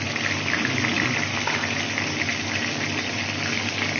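Chicken pieces frying in hot oil in a pan: a steady sizzle with fine crackling.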